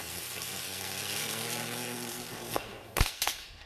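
Shazam flower ground-spinner firework spinning on asphalt: a loud hiss with a low whirring hum under it that dies away about three seconds in. Then come three sharp bangs in quick succession.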